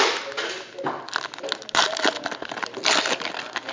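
Foil trading-card pack wrapper being crinkled and torn open by hand, in crackling bursts: a loud one at the start, then more about two and three seconds in.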